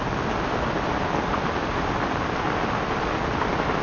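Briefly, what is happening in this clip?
Heavy rain falling steadily on a paved road and roadside plants, an even, unbroken hiss of drops.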